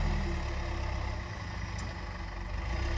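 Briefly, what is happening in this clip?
Backhoe loader's diesel engine running and working its front bucket through loose soil, its pitch dropping and climbing again several times as the load changes.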